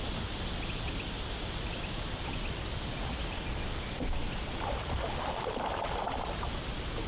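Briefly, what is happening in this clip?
Steady open-air noise on a bass boat on a river.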